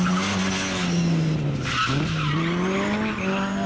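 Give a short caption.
Ford Escort MK2 rally car at speed, its engine note rising and falling repeatedly as the throttle is worked, with tyres squealing.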